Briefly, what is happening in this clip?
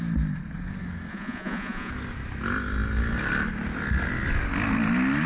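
Motorcycle engine revving hard, its pitch climbing and dropping back several times as the throttle is worked.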